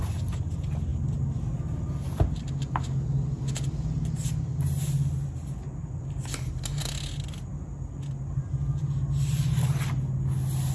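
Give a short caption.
Paper pages of a spiral-bound sketchbook being handled and turned, with rustling and scraping and a few sharp clicks at irregular moments, over a steady low hum.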